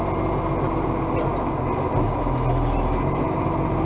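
Engine and hydraulics of an Iveco Acco side-loading garbage truck running steadily while the joystick-worked bin lifter picks up a bin, heard inside the cab: a low drone with a steady hum above it.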